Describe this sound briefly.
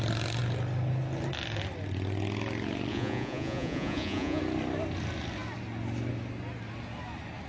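A motor vehicle's engine running close by, a low rumble whose pitch drifts up and down.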